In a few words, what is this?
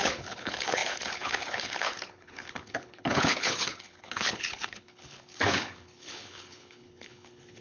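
card pack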